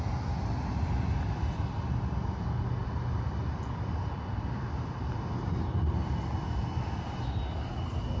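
A low, steady rumble that swells briefly about six seconds in.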